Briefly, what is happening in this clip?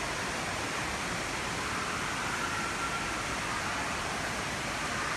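Steady wash of indoor water park noise: rushing water with faint, indistinct crowd voices mixed in.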